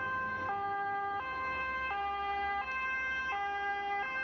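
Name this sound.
siren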